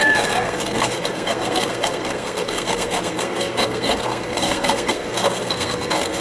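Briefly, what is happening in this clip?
Continuous scraping and rubbing made of many small scratchy strokes, from hands-on work at the TV's circuit board.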